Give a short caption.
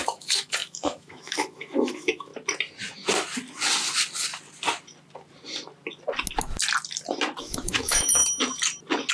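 Close-miked wet chewing and lip smacking of a person eating saucy braised beef short ribs and rice by hand: a dense, irregular run of sticky mouth clicks and smacks.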